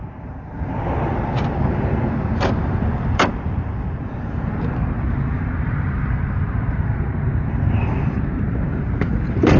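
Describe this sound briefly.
Steel hood of a 1992 Ford Mustang GT being slammed shut.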